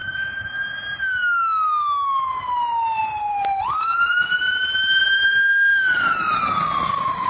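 Fire engine siren wailing as the truck passes: twice the tone sweeps up quickly, holds high, then falls slowly.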